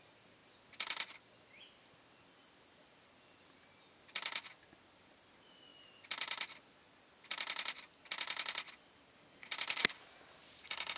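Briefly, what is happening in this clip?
Steady high insect drone of the forest, broken by about ten short rasping bursts at uneven intervals.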